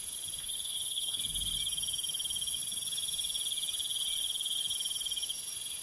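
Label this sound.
crickets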